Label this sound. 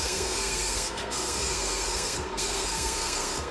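spray paint can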